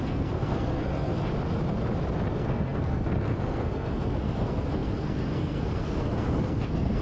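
Steady, loud wind noise on the microphone of a camera on a moving motorbike, with engine and road noise underneath.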